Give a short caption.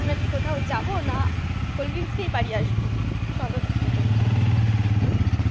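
Motorcycle engine running steadily while riding, heard from the pillion seat, with voices talking over it.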